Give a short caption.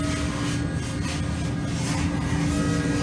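Doosan VC400 vertical machining center's CAT 40 spindle running at 2,000 rpm: a steady machine whine made of several held tones, with a rough rushing noise that swells and fades a few times.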